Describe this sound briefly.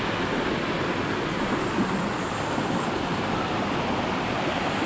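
Steady rush of a river running over rocks near a waterfall.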